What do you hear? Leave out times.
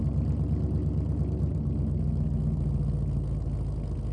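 1986 Chevrolet C-10 pickup's engine idling steadily while it warms up after a cold start.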